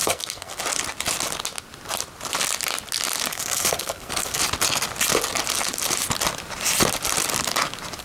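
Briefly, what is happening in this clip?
Crinkling and rustling plastic packaging of sleeved trading-card booster packs being handled and shuffled in a box, with a few sharp clicks as packs knock together.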